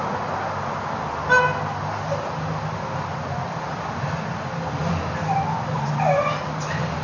Fonsorbes, France - Garden sounds in peri-urban areas
Between road and gardens the sounds of my district in the twilight